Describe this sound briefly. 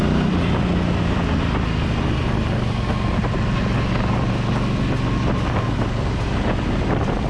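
Yamaha V Star 1300 Deluxe's V-twin engine running under way, its pitch rising several times as it accelerates, over wind noise on the microphone.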